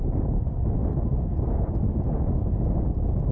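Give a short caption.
Hoofbeats of racehorses galloping, a quick irregular patter over a steady low rumble.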